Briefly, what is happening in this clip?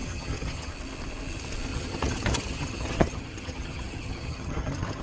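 Mountain bike riding fast down a dirt trail: wind buffeting the microphone over the rumble of the tyres on packed dirt, with sharp rattles and clacks from the bike over bumps.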